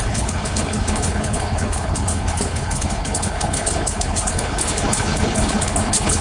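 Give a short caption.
Diesel freight locomotives approaching slowly, their engine rumble growing steadily louder.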